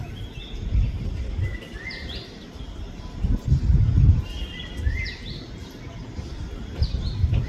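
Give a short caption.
Several birds calling with short, repeated chirps and quick whistles.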